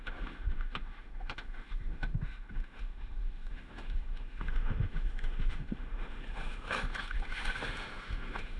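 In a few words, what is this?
water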